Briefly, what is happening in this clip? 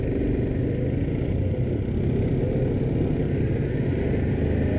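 2019 Yamaha Grizzly 700 ATV's single-cylinder four-stroke engine running steadily under the rider on a woods trail, its pitch wavering a little with the throttle.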